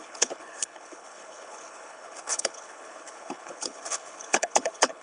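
Computer keyboard keys being typed: a dozen or so sharp, separate clicks in uneven little clusters as a password is entered.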